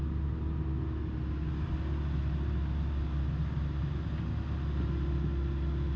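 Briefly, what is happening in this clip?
Volvo ECR58D mini excavator's diesel engine running steadily while it digs, its tones shifting slightly as the arm and bucket work.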